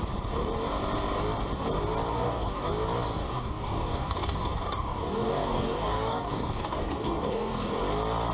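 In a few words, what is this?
UTV engine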